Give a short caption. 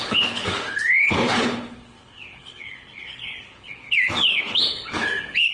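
Green-winged saltator (trinca-ferro) singing loud whistled phrases of short slurred notes that rise and fall, in two bursts with a short lull in between.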